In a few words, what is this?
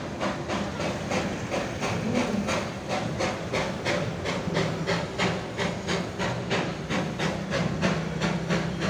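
steam locomotive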